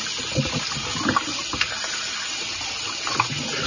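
Kitchen faucet running in a steady stream into a sink as raw chicken drumsticks are rinsed by hand, with a few brief splashes and light knocks as the pieces are moved under the water.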